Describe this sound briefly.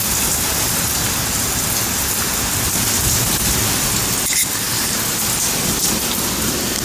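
Heavy rain pouring onto a concrete driveway in a thunderstorm, a steady hiss throughout.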